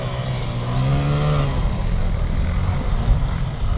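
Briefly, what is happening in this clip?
Off-road motocross motorcycle engine revving up and down in pitch as the rider works through the course. Underneath is a low, gusty rumble of wind on the microphone.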